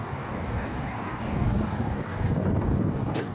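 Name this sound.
road traffic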